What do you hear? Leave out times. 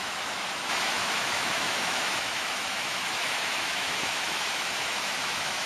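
Steady rushing noise of wind and sea at the shore.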